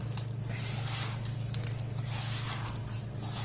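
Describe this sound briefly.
A hand squeezing and kneading soft mashed ripe banana into flour and sugar: a run of irregular soft squelching and rustling strokes, over a steady low hum.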